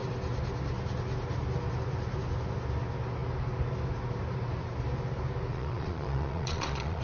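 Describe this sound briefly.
Watercolour pencil scratching on paper in quick back-and-forth strokes as a swatch square is coloured in, over a steady low hum.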